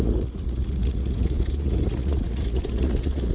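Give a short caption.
Mountain bike rolling down a rutted dirt fire road, with a steady low rumble of wind and trail vibration on a bike-mounted camera, and scattered clicks and knocks from the bike over bumps.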